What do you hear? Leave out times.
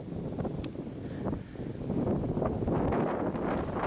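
Wind buffeting a camcorder's microphone: a loud, uneven rumble that swells and eases in gusts.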